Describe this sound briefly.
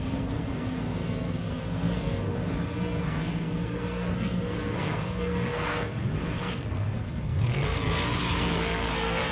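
Mud-racing truck engines running and revving, rising and falling in pitch several times.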